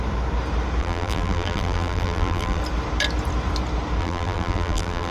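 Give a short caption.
Soup being ladled with a wooden spoon from a glass bowl into a serving bowl.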